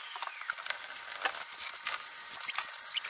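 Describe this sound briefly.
Wet sanding by hand.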